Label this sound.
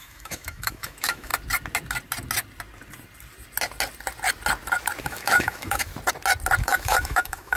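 utensil clinking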